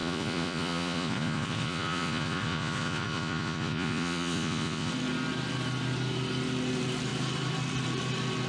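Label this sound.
lawn mower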